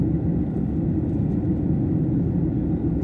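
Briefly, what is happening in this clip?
Steady, even rumble of jet engines and airflow heard inside a jet airliner's passenger cabin in flight.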